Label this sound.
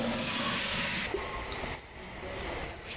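toilet flush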